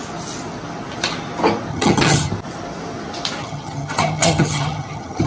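A few short clinks and knocks of a spoon and spice containers while salt and spice powder are added to a wok of greens, the loudest about two seconds in and another about four seconds in, over a steady low hiss.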